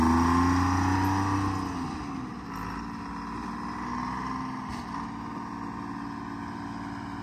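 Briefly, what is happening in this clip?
Timberjack 230 skidder's Detroit Diesel two-stroke engine running.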